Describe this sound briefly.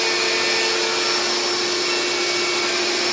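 CNC router with a DeWalt router as spindle milling a carbon fiber sheet, with its dust extraction running. A steady whine sits over the steady rush of the vacuum.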